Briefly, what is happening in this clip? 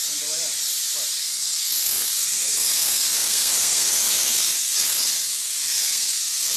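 Pressurized spray hissing steadily on a car during a wax service, swelling and easing again and again as the stream moves.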